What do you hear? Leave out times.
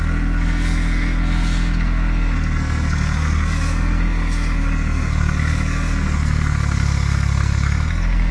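Engine of a green John Deere Gator–type utility vehicle running steadily under load as it drags a log uphill on a tow strap.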